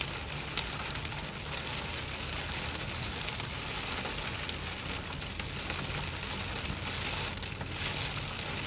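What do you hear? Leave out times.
Heavy rain hitting a car's roof and windshield as a dense patter of drops, heard from inside the cabin. The car's engine and tyres drone steadily underneath.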